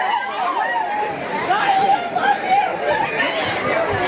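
Crowd chatter: many voices talking over one another in an audience.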